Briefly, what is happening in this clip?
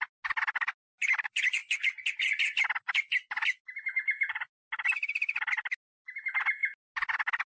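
Yellow-vented bulbuls (trucukan) chattering in fast, noisy runs of short notes.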